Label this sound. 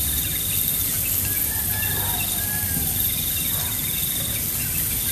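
frying pan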